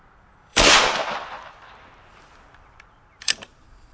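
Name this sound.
air rifle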